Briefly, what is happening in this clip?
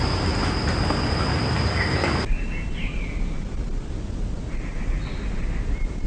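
Natural outdoor ambience.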